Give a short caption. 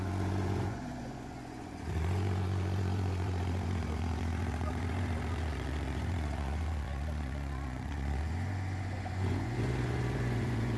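Iseki farm tractor's diesel engine running hard as the tractor tries to drive out of deep paddy mud, belching black smoke.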